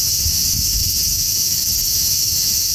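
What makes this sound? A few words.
insects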